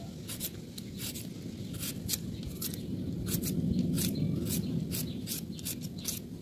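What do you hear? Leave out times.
Y-shaped vegetable peeler scraping strips of skin off a raw potato.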